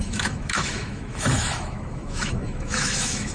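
Handling noise at an automatic sewing machine's template frame: two sharp clicks about half a second in, then short hissing rustles.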